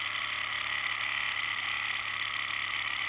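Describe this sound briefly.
Small homemade glass free-displacer (Ringbom) Stirling engine running fast, at around 2100 RPM, its top speed, with a steady mechanical whir.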